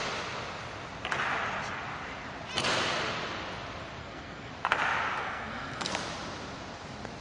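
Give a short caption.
An honor guard's drill.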